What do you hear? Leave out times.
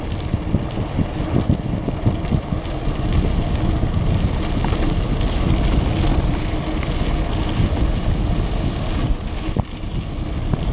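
Wind buffeting the camera microphone as a mountain bike rolls down a dirt road, with a steady low rumble from the tyres on the packed dirt.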